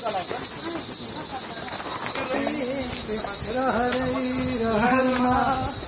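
A dense insect chorus in the forest canopy: a steady, high-pitched buzz with a fast pulse. A person's voice joins from about halfway in.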